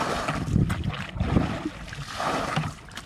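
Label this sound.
water splashing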